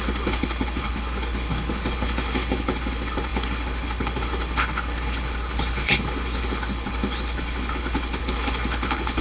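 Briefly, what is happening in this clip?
Paintbrush stippling lacquer paint onto foam board: faint, quick, scratchy dabs of the bristles, with a few louder clicks now and then, over a low steady hum.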